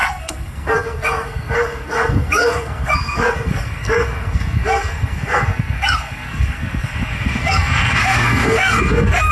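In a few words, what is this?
dog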